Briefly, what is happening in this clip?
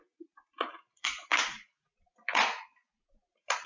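Thin plastic water bottle crinkling and crackling in the hands in irregular bursts, as the mouth of a rubber balloon is stretched over its neck.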